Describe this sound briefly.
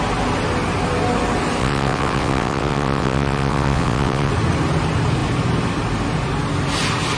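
Steady mechanical hum and rumble of bakery machinery.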